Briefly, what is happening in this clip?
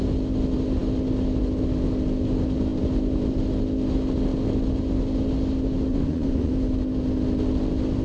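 Honda CBR1000RR inline-four engine running at a steady cruise, heard from the rider's helmet under a dense low rush of wind.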